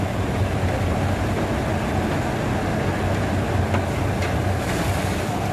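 Tractor diesel engine idling with a steady low hum, over the general machinery noise of the cane unloading yard. A few light clicks come about four to five seconds in.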